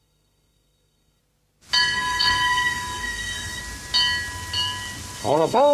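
Silence, then a bell struck in two pairs, ding-ding and again ding-ding, each stroke ringing on and fading, over faint hiss from an old recording. Near the end a man starts calling out.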